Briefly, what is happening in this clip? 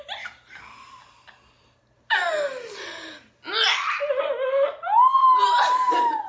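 Two teenage girls laughing loudly and uncontrollably, with high squealing laughs that come in fits separated by short breathless pauses.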